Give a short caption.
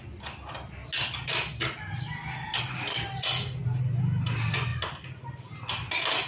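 Irregular metallic clinks and taps of a wrench working the rear axle nut and chain adjuster bolts of a Suzuki Raider Fi 150 during a chain set installation. A few of the strikes ring briefly.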